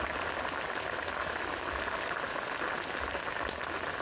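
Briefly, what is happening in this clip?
Chicken legs sizzling and bubbling in a steel wok of dark sauce over a wood fire.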